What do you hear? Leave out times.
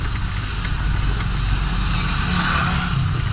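Steady engine and road noise from a moving vehicle on a rough dirt road.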